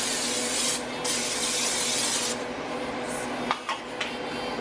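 Aerosol cooking spray hissing in two bursts of about a second each as it coats a metal loaf pan, followed a little later by a couple of light clicks.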